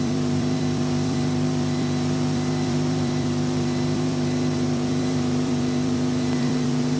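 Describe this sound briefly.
Steady electrical hum with a buzz of evenly spaced overtones.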